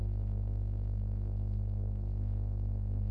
ELECBuzz Electric Hum Buzz 50Hz 01 FC HOME C411
Buzz, Hum, Electric, Static